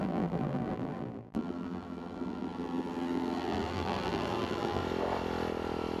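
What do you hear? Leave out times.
Yamaha WR250X supermoto's single-cylinder engine running under way, its revs rising and falling as it is ridden.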